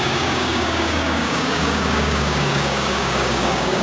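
Four turboprop engines of a Coast Guard HC-130 Hercules running loud as it flies low overhead, the engine drone falling steadily in pitch as the aircraft passes.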